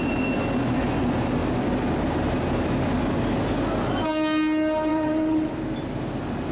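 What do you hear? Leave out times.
WAP7 electric locomotive running with a steady machine hum and whir.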